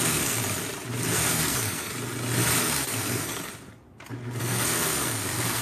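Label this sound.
blender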